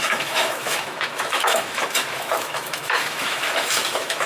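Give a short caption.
Loose bricks and stone rubble being picked up, set down and stacked by gloved hands.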